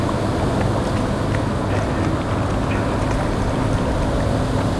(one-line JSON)
{"title": "Berlin, Plänterwald, Spree - river Spree ambience", "date": "2020-03-21 17:00:00", "description": "place revisited at spring break, a rather cold and windy day.\n(SD702, Audio Technica BP4025)", "latitude": "52.49", "longitude": "13.49", "altitude": "23", "timezone": "Europe/Berlin"}